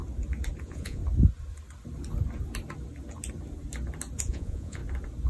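Keys of a handheld calculator being pressed in a quick, irregular run of small clicks as a trigonometric expression is keyed in, with one dull bump a little under one and a half seconds in.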